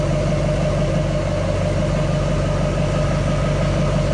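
Diesel engine idling steadily, heard close to the tailpipe.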